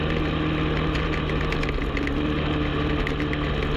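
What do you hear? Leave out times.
Honda TRX450 ATV's single-cylinder four-stroke engine running under way on a dirt trail.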